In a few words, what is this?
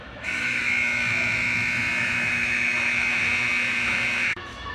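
buzzer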